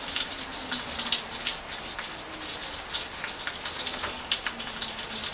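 A spoon stirring a thick vinyl glue mixture in a plastic cup, giving faint, quick scraping and clicking strokes, several a second.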